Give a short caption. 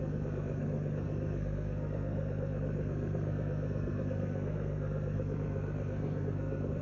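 A ferry's engines droning steadily at cruising speed, with the rush of water churning in the wake along the hull.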